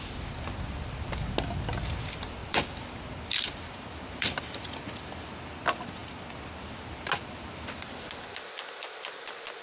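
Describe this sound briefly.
Sharp chopping strikes.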